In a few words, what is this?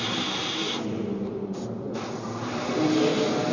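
airbrush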